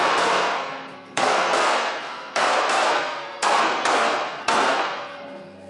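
Ruger SR9 9mm pistol firing five shots a little over a second apart, each sharp crack ringing out in the echo of an indoor range.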